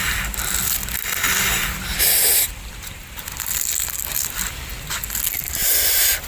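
Hands tearing apart a charcoal-grilled whole fish, the charred skin and flesh crackling and squishing as it is pulled open on a leaf, with a couple of louder hissing bursts about two seconds in and again near the end.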